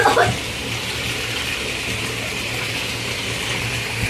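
Water running steadily from a tap into a bathtub. A girl's voice is heard briefly at the very start.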